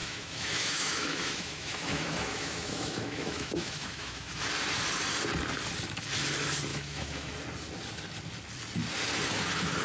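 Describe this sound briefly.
Gloved hands squeezing and kneading grout sponges in a thick, foamy paste of pine cleaner and Comet scouring powder.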